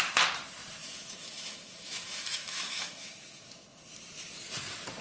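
Crinkling and rustling of a thin plastic produce bag being handled, with a few sharp crackles in the first half second and fainter crinkles after.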